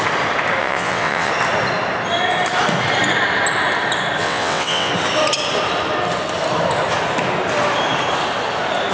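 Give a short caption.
Background chatter of many voices in an echoing sports hall, with sharp clicks of badminton rackets striking the shuttlecock during play.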